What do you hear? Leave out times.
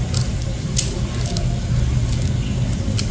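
Pink plastic pearl beads of a toy bracelet clicking against each other as it is handled. The clicks are small and scattered.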